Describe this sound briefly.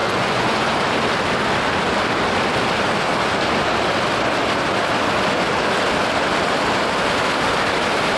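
Rushing river water tumbling over rocks, a steady, unbroken hiss of whitewater.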